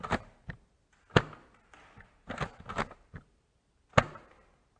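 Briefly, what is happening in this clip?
Nerf blasters being primed and fired: sharp plastic clacks and snaps, some single and some in quick clusters of two to four.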